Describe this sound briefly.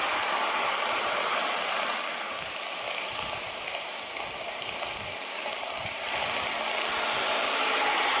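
Jet engines of a wide-body twin-engine airliner running at low taxi power as it rolls slowly, a steady rushing noise that dips and swells a little.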